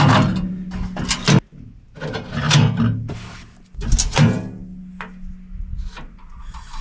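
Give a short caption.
Clatter, clicks and knocks of a portable butane camp stove and its plastic case being handled and set up in a steel tractor loader bucket. A steady low hum runs underneath at times.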